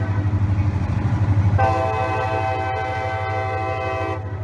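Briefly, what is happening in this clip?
Diesel freight locomotive air horns sounding several chord-toned blasts: a long blast, a short one, another long one.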